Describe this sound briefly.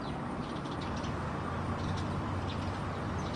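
A flock of house sparrows chirping in a bush: many short, separate chirps scattered throughout, over a steady low background rumble.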